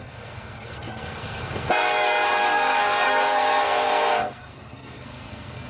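Diesel freight locomotive's air horn sounding one long blast of several notes at once, starting about one and a half seconds in and lasting about two and a half seconds, over the steady low rumble of the locomotive and train passing through the crossing.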